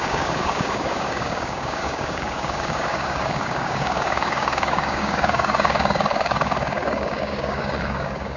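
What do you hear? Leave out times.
A light helicopter hovering low over water, its rotor and turbine running steadily while it fills an underslung water bucket.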